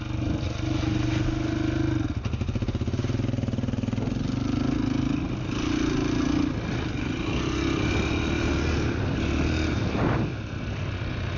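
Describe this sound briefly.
Dirt bike engine running on a trail ride.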